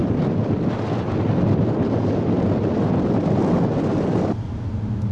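Wind buffeting the microphone, a dense rough rumble, which cuts off abruptly about four and a half seconds in. A quieter, steady low vehicle hum follows.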